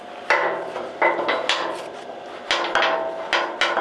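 Hammer striking steel: about nine sharp, irregularly spaced metallic blows, each one ringing briefly.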